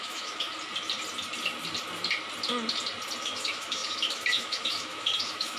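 Steady hiss of a lit gas stove burner under a wok of heating oil, with scattered small crackles as the oil warms.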